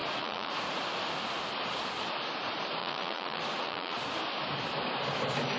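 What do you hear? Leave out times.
Rain falling steadily, a dense even hiss.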